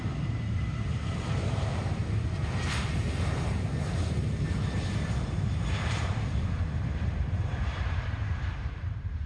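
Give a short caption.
Boeing 737-800 freighter's CFM56-7B turbofan engines spooling up for takeoff.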